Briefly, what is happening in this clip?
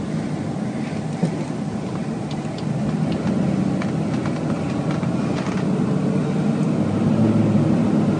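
Low, steady running noise of a slowly driven vehicle heard from inside the cab, engine and tyres, with a few faint ticks.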